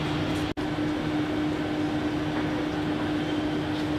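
Steady mechanical hum with one constant low tone over city street noise, broken by a split-second dropout under a second in.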